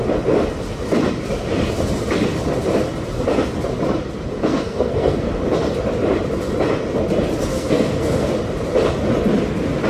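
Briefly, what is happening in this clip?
Running noise of a JR Kyushu 817-series electric train heard from inside the carriage: a steady rumble of wheels on track with the clickety-clack of the rail joints.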